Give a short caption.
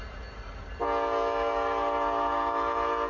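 CSX freight diesel locomotives rumbling as they pull away.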